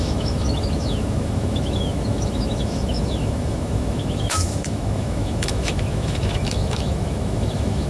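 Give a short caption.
AirMaks Katran X HP .22 PCP air rifle firing through its moderator.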